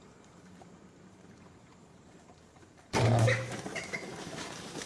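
A single sudden, loud hunting shot taken at feral hogs about three seconds in, with a brief low hum as it dies away, then a scattered rustle of noise after it. Before the shot it is quiet.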